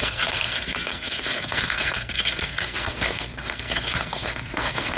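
A rolled paper scroll being handled and unrolled: paper rustling and crackling in quick irregular clicks.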